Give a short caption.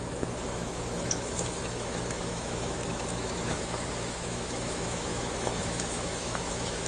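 Hot oil sizzling steadily around panko-breaded baby corn deep-frying in a cast-iron skillet, with small crackles and pops here and there.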